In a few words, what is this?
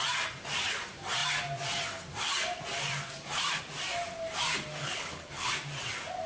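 wire saw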